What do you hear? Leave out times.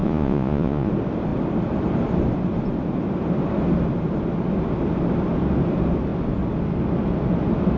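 Car driving at a steady pace: continuous road and engine noise with a steady low hum.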